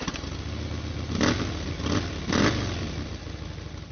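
Motorcycle engine running with a low pulsing rumble, its throttle blipped twice about a second apart, then fading near the end.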